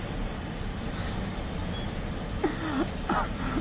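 Steady city street traffic rumble. In the last second and a half, a man laughs in short bursts, stifled behind his hand.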